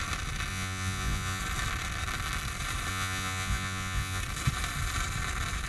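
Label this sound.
welding arc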